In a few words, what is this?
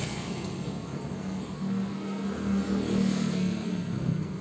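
motor scooter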